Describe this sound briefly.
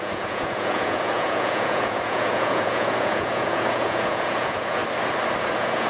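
Steady rushing of water over the low hum of a running Land Rover engine.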